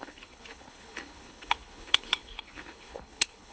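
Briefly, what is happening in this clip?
A metal spoon clinking and scraping against a glass jar as soft fermented tofu is scooped out, mixed with close-up chewing and lip-smacking. Short sharp clicks come throughout.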